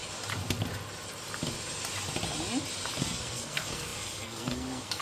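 Utensil stirring thick, creamy pasta in a metal pot, with scattered scrapes and clicks against the pot and wet squelching. A steady low hum runs underneath.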